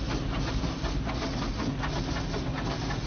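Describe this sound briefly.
Automatic car wash water jets spraying and pattering on the car's glass and body, heard from inside the car, over a steady low hum.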